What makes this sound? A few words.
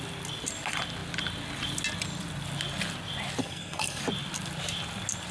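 rooster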